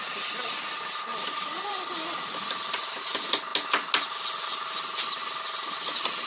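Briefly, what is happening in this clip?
Gravity-feed compressed-air spray gun spraying paint onto a steel cabinet, a steady hiss of air, with several bursts of rapid sharp ticking over it.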